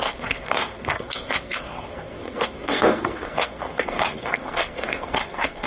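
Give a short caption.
Close-up chewing of kimchi: a steady run of irregular crunchy, wet mouth clicks and smacks, with a few louder crunches among them.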